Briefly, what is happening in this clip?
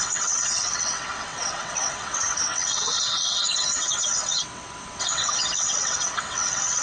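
Small birds chirping and twittering continuously in a dense, high-pitched chorus, with a faint steady hum underneath.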